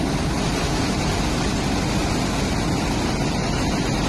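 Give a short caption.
Torrential rain pouring down in a steady, even hiss that does not let up.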